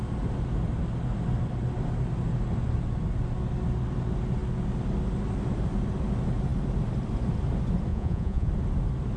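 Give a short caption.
Semi-truck's diesel engine and road noise droning steadily inside the cab while cruising on the highway.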